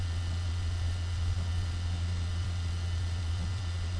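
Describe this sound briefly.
Steady low electrical hum, mains hum picked up in the recording, with no other sound over it.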